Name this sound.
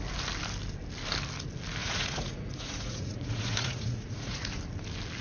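hand mixing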